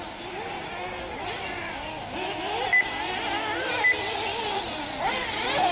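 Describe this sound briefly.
Several 1/8-scale nitro RC buggy engines racing, their high-pitched running rising and falling as the cars accelerate and brake around the track.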